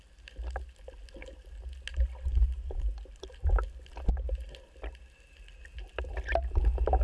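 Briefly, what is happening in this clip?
Underwater sound through a camera housing just below the surface: a low rumble of water moving against the housing, with scattered clicks, knocks and bubbling, and two faint steady tones throughout.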